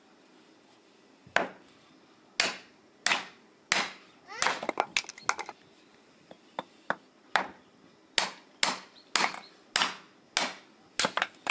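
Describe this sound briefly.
Hatchets chopping and splitting small logs.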